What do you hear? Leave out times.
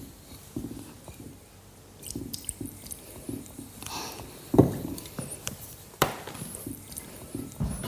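Scattered knocks, clinks and thuds of paint tins and tools being handled in a painter's studio, a few sharp louder ones among lighter clatter.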